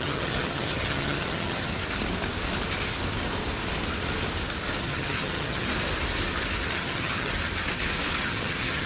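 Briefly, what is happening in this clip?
Street noise heard while walking: a steady low rumble with the rattle of small wheels rolling on the asphalt from a rolling suitcase and a shopping cart.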